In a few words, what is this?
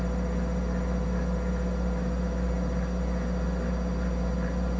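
lathe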